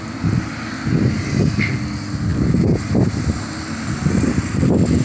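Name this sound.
wind noise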